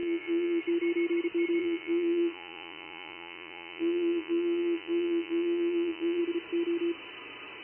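Morse code (CW) signals received through an Icom IC-7300 HF transceiver's speaker with no antenna connected. A strong low-pitched keyed tone sends two runs of dots and dashes with a pause of about a second and a half between them, over steady band hiss. Fainter, higher-pitched CW signals key on and off behind it.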